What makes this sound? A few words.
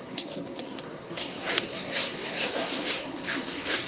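monkey chewing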